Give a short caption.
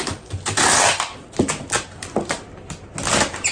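Handling noise from packing an artificial Christmas tree into its storage bag: a storage bag rustling and crinkling, with scraping and sharp clicks and knocks from the tree parts.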